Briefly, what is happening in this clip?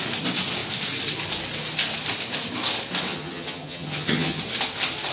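Several 3x3 Rubik's cubes being turned quickly by hand at once: a continuous, uneven clatter of plastic clicks.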